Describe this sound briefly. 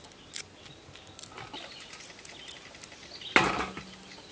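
Hand food-preparation noises: scattered small clicks, taps and rustles as whole tarantulas are handled in a woven basket and pushed onto bamboo skewers.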